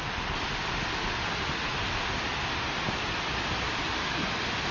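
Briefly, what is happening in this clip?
Steady rushing of Tvindefossen waterfall, water cascading down a tiered rock face.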